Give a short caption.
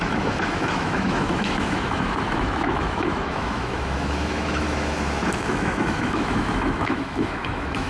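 Electric commuter train of the Kyoto Municipal Subway running past, its wheels clattering over rail joints and points over a steady rumble.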